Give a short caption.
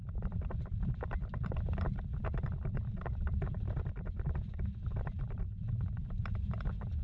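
Vehicle driving fast over a rough dirt road, heard from inside the cabin: a loud, steady low rumble of engine and tyres, with frequent short knocks and rattles.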